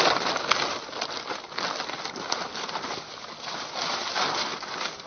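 A hammock with a built-in bug net crinkling and rustling as it is handled and spread out on the ground, with small handling clicks throughout.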